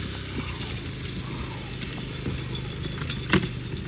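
Small motorcycle engine running steadily while it tows a wheeled mechanical roping cow on a rope over grass. A few sharp knocks come through, the loudest about three and a half seconds in.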